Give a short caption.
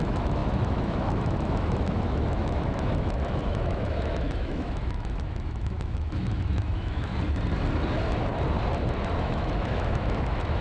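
Honda NC750 parallel-twin motorcycle running at road speed, its engine heard under steady wind noise rushing over the camera microphone.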